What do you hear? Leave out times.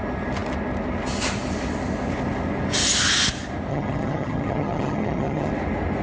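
Diesel engine of a Herzog tie-train locomotive idling steadily while the train stands waiting.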